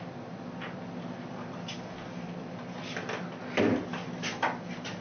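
Handling noise from an air rifle being turned over in the hands: a cluster of light knocks and clicks from about three seconds in, the loudest a single thump. A steady low hum runs underneath.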